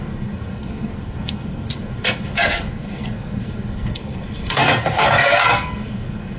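Metal kitchen tongs clinking against a pot and bowl as food is served: two light clinks a couple of seconds in, then a longer, louder clatter of metal cookware about five seconds in as the pot and tongs are set down on the stovetop.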